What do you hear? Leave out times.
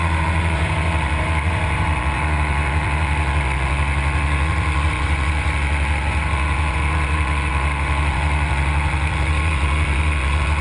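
Paramotor's Simonini two-stroke engine and propeller running steadily in flight, a constant loud drone.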